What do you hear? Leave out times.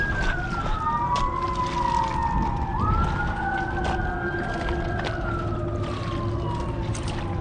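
Emergency vehicle siren wailing: each cycle rises quickly, holds.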